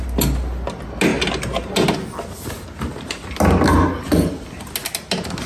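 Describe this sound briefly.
Ratchet wrench worked on a bolt behind a Jeep fender.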